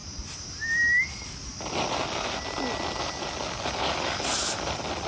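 A short rising whistle about a second in, then a steady hiss of grain being poured from a round winnowing tray onto a tarp, which starts abruptly about two seconds in.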